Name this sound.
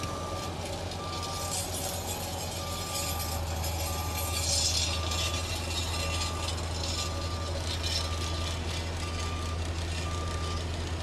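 construction machinery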